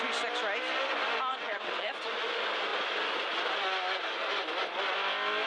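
Rally car engine heard from inside the cabin, accelerating hard with revs climbing and dropping back briefly at gear changes, over loud road and tyre noise.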